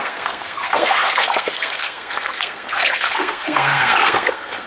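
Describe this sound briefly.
Muddy water sloshing and splashing as a 5-gallon plastic bucket is dipped into a flooded clay pit and hauled out full, in several uneven swishes.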